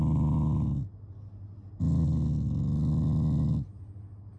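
Black Shiba Inu growling twice, two long low rattling growls, as a hand strokes its head. The owners say this growl is an affectionate habit, not anger.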